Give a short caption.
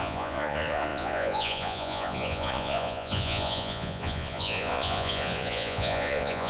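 Players' and spectators' voices echoing around a large gymnasium, with a basketball bouncing on the hardwood floor now and then in irregular thumps.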